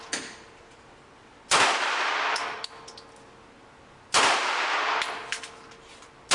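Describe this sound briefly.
HK VP9 9mm pistol firing 115-grain handloads.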